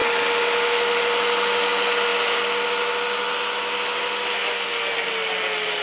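Electric angle grinder fitted with a homemade paper cutting disc running at full speed, a steady high whine over a loud hiss, with the disc held against a coconut shell. The pitch dips slightly near the end.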